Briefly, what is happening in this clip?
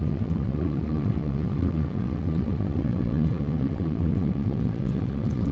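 Steady low rumble of a vehicle in motion.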